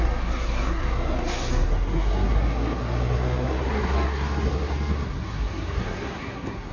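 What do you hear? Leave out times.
MAN Lion's City 12C city bus running.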